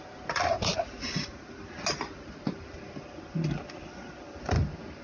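A few short, sharp clicks, spaced irregularly, with low hiss between them.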